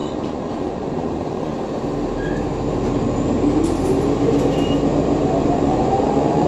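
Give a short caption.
Inside a NovaBus LFS hybrid bus with an Allison EP40 hybrid drive and Cummins ISL9 diesel.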